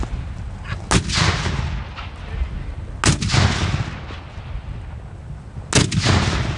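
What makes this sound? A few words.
cannon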